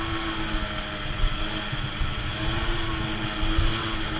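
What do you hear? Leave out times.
Small 50–70cc dirt bike engine racing, its pitch rising and falling as it revs through the turns and straights, heard from on the bike with low thumps and buffeting mixed in.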